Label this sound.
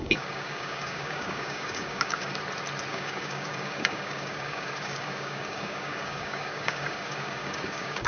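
fork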